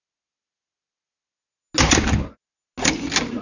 Sound effects > Objects / House appliances
DOORWood-Samsung Galaxy Smartphone, CU 8 Lite VistaGrande SDL, Open, Close Nicholas Judy TDC
An 8 Lite VistaGrande SDL door opening and closing. Recorded at The Home Depot.
close, door, foley, open, Phone-recording